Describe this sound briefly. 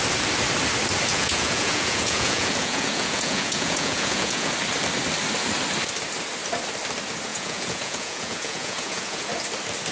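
Steady rain falling, an even hiss with scattered sharper drop hits.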